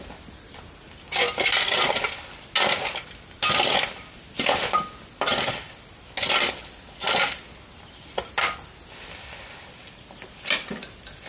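Shovel scraping and scooping dirt and leaf litter off the ground, a sharp scrape-and-clatter about once a second for some six seconds, then a few lighter knocks. A steady high-pitched insect drone runs underneath.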